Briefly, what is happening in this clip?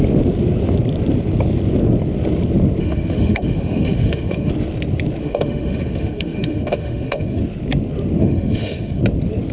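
Mountain bike riding over a dirt track: a loud low rumble of tyres and wind on the handlebar-mounted camera.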